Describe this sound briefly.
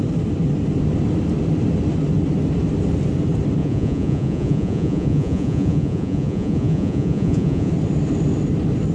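Steady cabin noise of a jet airliner in flight, heard from a window seat over the wing: an even, low rumble and rush from the engines and the airflow.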